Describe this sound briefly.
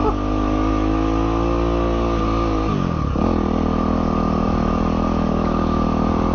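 Yamaha WR450F single-cylinder four-stroke dirt bike engine running while riding, its note rising and falling with the throttle.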